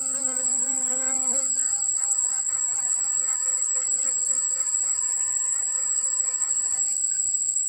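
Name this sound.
honeybee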